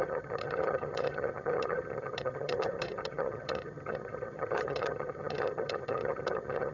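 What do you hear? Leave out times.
Manual wheelchair with a FreeWheel front wheel rolling along an asphalt road: a steady rolling noise with frequent sharp clicks and rattles.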